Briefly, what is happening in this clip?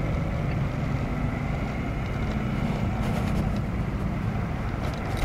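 Steady low rumble of a vehicle engine and road noise.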